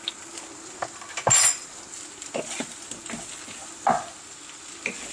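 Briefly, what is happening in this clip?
Wooden spatula stirring and scraping fried rice around a non-stick frying pan, with some sizzling from the pan. Irregular scrapes and knocks.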